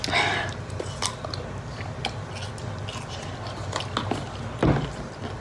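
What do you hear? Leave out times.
Chewing and crunching on pickles, with scattered sharp clicks and knocks.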